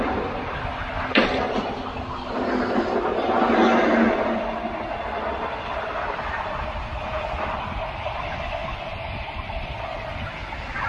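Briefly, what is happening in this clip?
Motorway traffic passing steadily, lorries swelling and fading, with wind buffeting the microphone.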